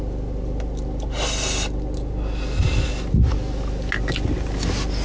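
A man breathing out smoke in two breathy puffs, with two dull thumps a little after the second puff and a few small clicks, over a steady low hum.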